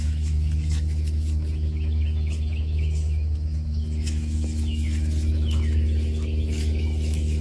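A steady low hum with short falling bird calls repeated every second or two above it. Dogs' paws patter and rustle in dry pine needles.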